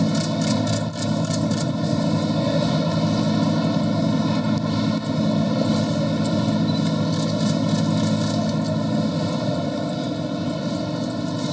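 Steady background din of a busy exhibition hall, with a low hum underneath that drops away about eight and a half seconds in.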